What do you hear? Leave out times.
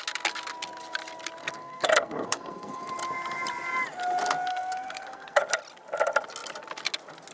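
Oak lumber boards and thin wooden stacking sticks knocking and clattering as they are lifted and shifted off a drying stack, with a few sharp wood-on-wood knocks standing out.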